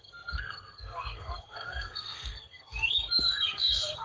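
Animal cries: short wavering calls repeating every half second or so, with a louder burst of shrill rising calls about two and a half seconds in, over regular footsteps.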